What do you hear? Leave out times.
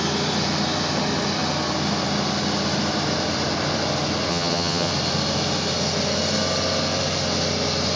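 Hitachi Zaxis 350 LCH hydraulic excavator's diesel engine running steadily under load while the machine digs and swings its boom.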